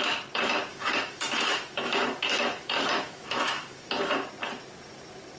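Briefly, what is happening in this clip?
Steel resizing die being screwed by hand into the threaded top of a reloading press.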